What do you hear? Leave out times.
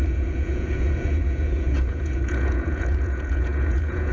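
Steady, loud low rumble of road and traffic noise heard from a camera on a moving bicycle, with cars following close behind.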